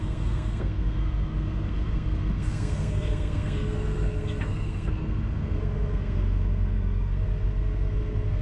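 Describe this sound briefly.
Volvo EC220E excavator's diesel engine running steadily, heard from inside the cab as the boom works a paving-stone laying grab, with a whine that comes and goes.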